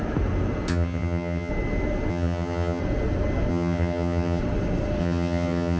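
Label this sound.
electric locomotive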